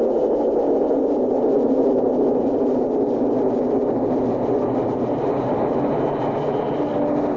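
A steady, low droning warning sound played into the hall, with a few held tones coming in near the end.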